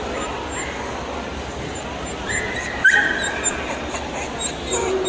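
A dog whining and yipping over the steady hubbub of a busy show hall, with one sharp click about halfway through.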